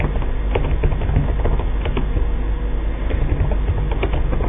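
Typing on a computer keyboard: a string of faint, quick, irregular key clicks as a line of text is typed.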